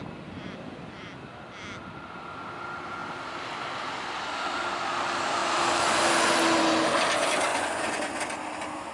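Airbus A380 jet engines on the landing roll-out, a loud rushing roar with a low hum in it. It swells to a peak about six seconds in, then eases off as the airliner rolls past.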